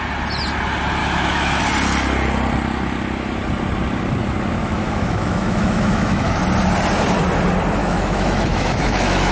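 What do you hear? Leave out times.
Road traffic passing.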